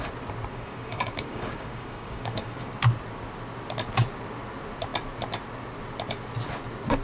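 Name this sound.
computer keyboard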